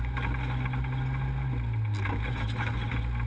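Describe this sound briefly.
Off-road race vehicle's engine running under load on a dirt course, its pitch rising and dipping a few times with throttle and shifts. Steady road and wind noise runs underneath, with scattered rattles and ticks.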